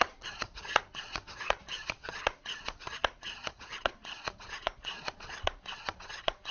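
Excellent C1 multi-pump air rifle being charged with its metal front pump handle for a shot: about nine pump strokes, a little under one a second, each a scraping rub ending in a sharp click.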